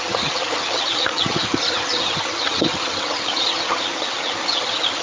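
Small birds chirping over and over in short, high notes, over a faint steady hiss, with a few soft taps, the clearest about three seconds in.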